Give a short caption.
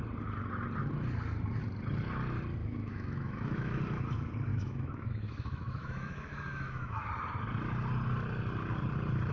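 Motorcycle engine running at low speed, its pitch rising and falling again and again with the throttle, heard from the rider's helmet camera.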